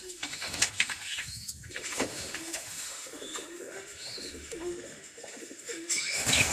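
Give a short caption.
Pigeons cooing in repeated low pulses, mixed with the busy high chirping of a flock of budgerigars.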